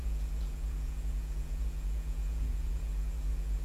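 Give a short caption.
Steady low electrical hum with background hiss in the recording, with no other sound.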